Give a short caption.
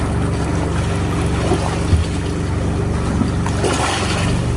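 Engine of a motorized bangka (outrigger boat) running steadily underway, a constant low drone, with brief rushes of water and wind noise now and then.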